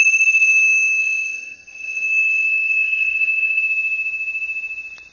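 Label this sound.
bell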